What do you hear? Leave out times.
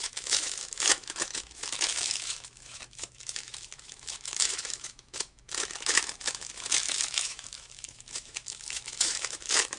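Foil trading-card pack wrappers being torn open and crinkled by hand, in irregular bursts of crackle.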